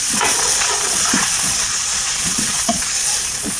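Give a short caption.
Chopped onion sizzling in hot oil in a nonstick frying pan while a slotted plastic spatula stirs it, scraping and tapping against the pan now and then.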